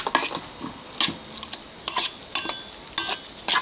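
Metal fork clinking and scraping against a stainless steel mixing bowl while stirring egg batter, in irregular clinks about every half second. One clink rings briefly, a little past halfway.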